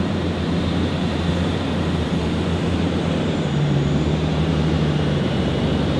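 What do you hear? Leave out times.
Diesel engines of armoured military vehicles (M-ATVs and Humvees) driving past on a gravel road, a loud, steady drone under tyre noise.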